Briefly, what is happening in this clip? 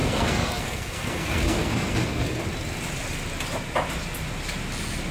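Street noise.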